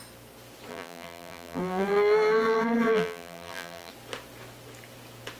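A woman's drawn-out, closed-mouth 'mmm' of enjoyment, rising slightly in pitch and lasting about a second and a half, while she chews a mouthful of oatmeal. Faint mouth clicks from chewing come before and after it.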